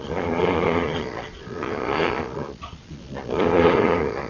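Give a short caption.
A person breathing audibly.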